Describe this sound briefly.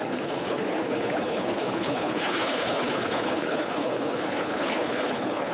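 Heritage streetcar heard from on board at the front platform, running along street track: a steady rumble and rattle of wheels and car body.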